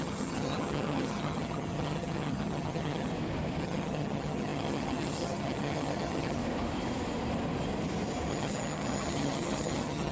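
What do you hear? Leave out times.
Double-stack intermodal freight train rolling steadily over a steel girder bridge: a continuous rumble and rattle of wheels on rail, with brief, faint high wheel squeals now and then.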